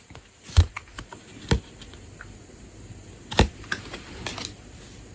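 Photocards being handled and flipped over in the hands: faint, scattered clicks and taps of card against card, the sharpest about a half, one and a half and three and a half seconds in.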